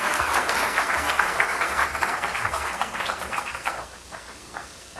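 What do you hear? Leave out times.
A small seated audience applauding.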